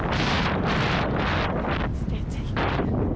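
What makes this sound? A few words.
wind noise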